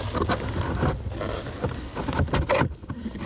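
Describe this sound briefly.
Repeated plastic knocks, clicks and scrapes as a replacement 1998 Ford Contour blower motor is worked up into its housing under the dashboard and twisted to seat it.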